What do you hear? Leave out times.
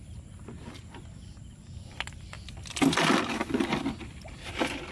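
Fish, a nylon net and a bamboo basket being handled in a wooden boat: irregular knocks, rattles and rustling in several bursts.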